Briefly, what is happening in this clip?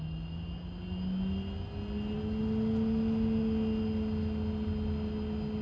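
Thermo Scientific Sorvall ST16 benchtop centrifuge spinning up.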